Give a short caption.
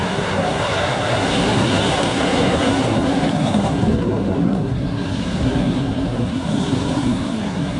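Fire engine idling close by: a steady low running noise with a faint steady hum that comes and goes.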